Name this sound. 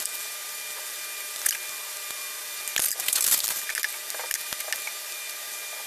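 handling noise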